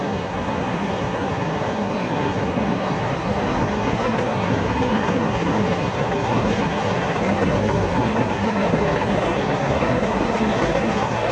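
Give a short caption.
Double-stack intermodal freight train passing.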